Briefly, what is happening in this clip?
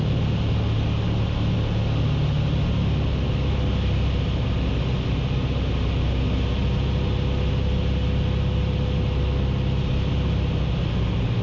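Cockpit noise of a Van's RV-8's piston engine and propeller on final approach: a loud, steady drone.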